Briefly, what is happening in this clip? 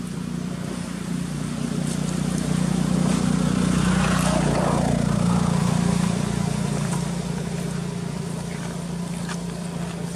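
A motor vehicle passing by.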